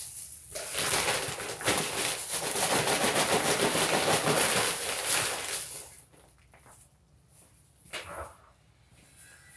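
Plastic bag and a plastic scoop rustling and crinkling as old, damp soil is scooped out. Dense crackling for about five seconds, then a short rustle near the end.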